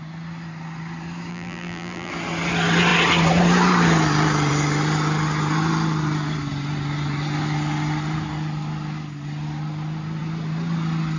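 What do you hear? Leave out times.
Off-road 4x4 vehicle engine running steadily.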